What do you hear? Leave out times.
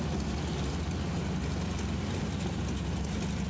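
Piston radial engine of a North American T-6 Texan trainer running at low taxi power, a steady low drone with propeller noise.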